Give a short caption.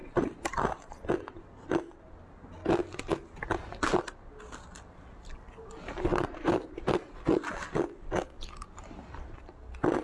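Chunks of purple-coloured ice being bitten and chewed, cracking between the teeth in runs of sharp crunches with short pauses between mouthfuls.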